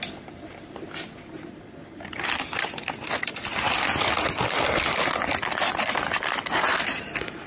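Paper taco wrappers crinkling and rustling as they are handled and folded: a few faint clicks at first, then a dense run of rapid crackling from about two seconds in until just before the end.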